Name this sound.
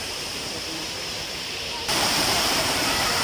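waterfall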